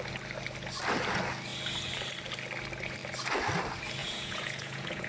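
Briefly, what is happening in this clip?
Bunyip PA13 hydraulic ram pump cycling in a test tank.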